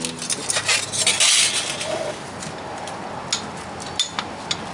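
Thin steel saw-blade scrapers and hand tools clinking and clattering as they are handled on a workbench, with a short sliding scrape about a second in and a few separate sharp clinks after.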